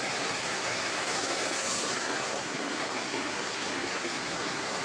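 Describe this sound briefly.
OO gauge model trains running on the layout: a steady rushing of metal wheels on the track and the whirr of the locomotives' electric motors.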